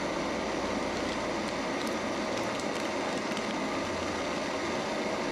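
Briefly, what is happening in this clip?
Camping stove burner running under a pot of water and rice being brought to the boil, a loud, constant rushing hiss with no break.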